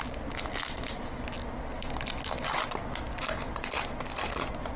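A trading-card pack wrapper being torn open and crinkled: irregular bunches of sharp crackles, the loudest a little before a second in and again around three and a half seconds.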